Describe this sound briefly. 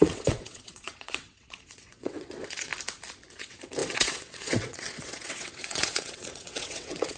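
Plastic air-pillow packing and shrink wrap crinkling and rustling as hands dig through a cardboard box and lift out shrink-wrapped paperback books, with a few knocks of books against the cardboard along the way.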